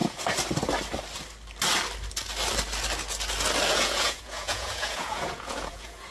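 Packaging being handled: a soft rustling with a few light clicks, the sharpest about half a second and just under two seconds in.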